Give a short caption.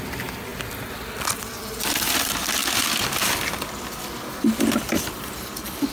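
Honeybees buzzing over an open hive.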